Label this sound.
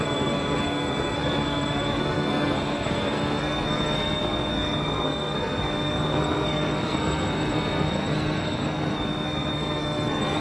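RC plane motor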